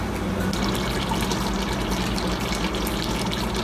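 Pot of banga (palm-nut) soup cooking uncovered, bubbling and spattering with many small pops, which come thicker after about the first second, over a steady low hum.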